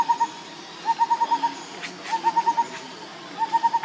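A bird calling: a quick run of five or six short, even notes, repeated four times at about one-and-a-quarter-second intervals.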